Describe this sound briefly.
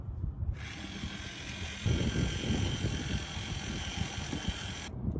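Wind buffeting the microphone.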